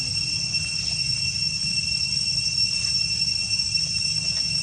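Steady high-pitched insect drone, with an even low rumble underneath.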